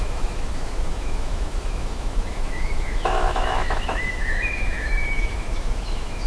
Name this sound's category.
Soundscapes > Nature